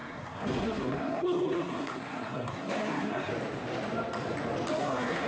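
Table tennis doubles rally: the ball clicks sharply off paddles and the table several times in a large hall, among voices from players and onlookers.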